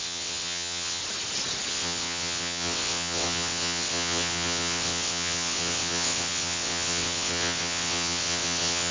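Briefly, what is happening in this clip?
Vevor Cut 50P pilot-arc plasma cutter's AG60 hand torch cutting sheet metal at about 21 amps: a loud, steady rushing hiss of air and arc.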